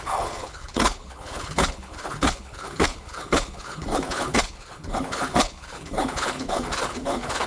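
1905 Reid 15 hp two-stroke oilfield stationary engine, running on propane with spark ignition, firing with sharp single exhaust bangs as its heavy flywheels turn. The first fires about half a second in, then roughly one to two a second at uneven spacing. Its flyball governor is not yet connected.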